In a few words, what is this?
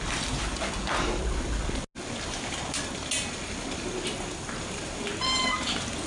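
cat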